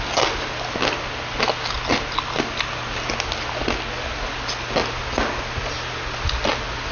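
Close-up chewing of crispy lechon liempo (roast pork belly with crackling skin): sharp, irregular crunches about once or twice a second.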